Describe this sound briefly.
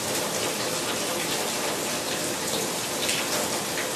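Rainwater running and splashing down a cup-style rain chain in a rain shower, with steady rain and scattered drips.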